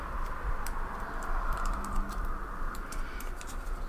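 A trading card slid out of a clear plastic sleeve and handled: a scatter of light clicks and plastic rustles over a steady hiss.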